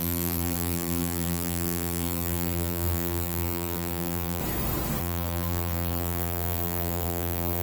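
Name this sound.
gas hiss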